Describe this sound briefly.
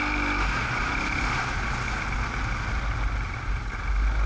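Dual-sport motorcycle engine running under way. Its pitch climbs as it accelerates and drops back at gear changes several times, with wind rumbling on the helmet camera's microphone.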